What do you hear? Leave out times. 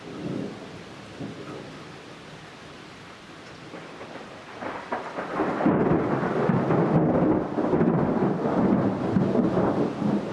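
Thunder from a nighttime thunderstorm.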